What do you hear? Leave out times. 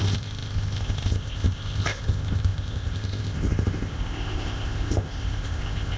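Heavy diesel trucks with manifold-split (mani-wari) exhaust running and moving off, with a deep, loud low rumble throughout.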